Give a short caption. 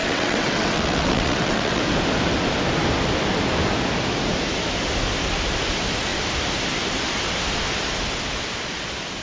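Ohko no Taki, a tall waterfall, rushing down a rock face: a steady, loud wash of falling-water noise.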